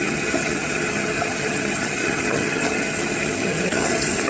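Chopped garlic sizzling steadily in melted butter, fried gently toward golden brown, with a few light knocks of a wooden spatula stirring it in the pan.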